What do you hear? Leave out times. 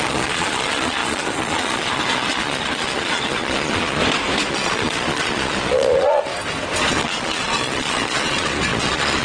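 SAR T Class steam locomotive and its wooden carriages rolling past over a timber trestle bridge, the wheels making a dense, fast clatter of clicks over the rail joints.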